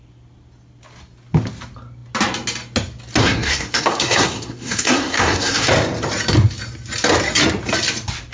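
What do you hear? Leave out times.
Hard household objects banging and clattering as a room is searched.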